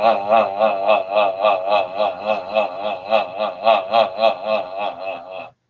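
A man's voice holding one sustained vowel while he bounces from the knees. The bouncing shakes the tone, so its pitch and loudness wobble about four times a second. The sound stops abruptly about five and a half seconds in.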